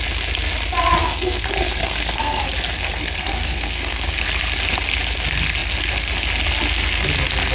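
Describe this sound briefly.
Potato patties deep-frying in hot oil in a steel pan, a steady bubbling sizzle, with a few brief clinks of the steel tongs used to turn them.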